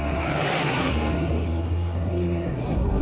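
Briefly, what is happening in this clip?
A car driving past: a low engine note builds.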